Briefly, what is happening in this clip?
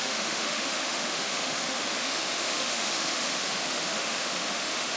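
Shell Falls, a waterfall on Shell Creek in heavy flow: a steady rushing roar of whitewater plunging into the gorge.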